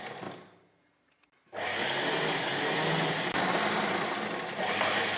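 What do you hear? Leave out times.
Sewing machine stitching a seam in two runs.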